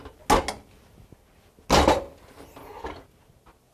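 Heat press being closed on the garment for a brief pre-press and then opened again: two short mechanical clunks about a second and a half apart.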